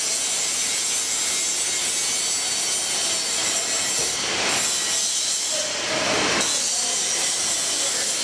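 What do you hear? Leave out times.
Octans-126T automatic thermal laminator running while laminating printed sheets with OPP film: a steady hissing, rubbing machine noise from its rollers and sheet transport. A few brief knocks come through it at scattered moments.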